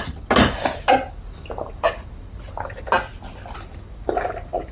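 A man gulping water from a bottle, with a short wet swallow about once a second.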